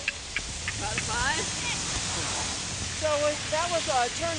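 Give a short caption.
Indistinct voices calling and talking over a steady rushing hiss.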